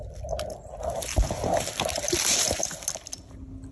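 Dry leaf litter and twigs rustling and crackling as a porcini mushroom is picked from the forest floor, with a sharp knock about one and a half seconds in.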